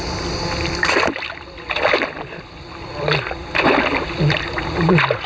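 Landing net swished and dunked through lake water, splashing in about six separate strokes, the net being rinsed out at the end of a fishing session.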